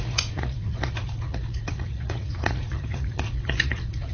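A domestic cat eating soft wet food from a shallow dish: quiet, irregular chewing and small wet clicks of its mouth, several a second.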